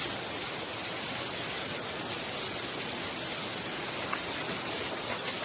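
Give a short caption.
Small waterfall cascading over rocks into a stream pool.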